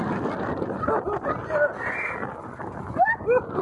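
Spinning wild-mouse roller coaster car running along its steel track: a steady rumble of wheels and wind on the microphone, with a few short rising vocal whoops from riders near the end.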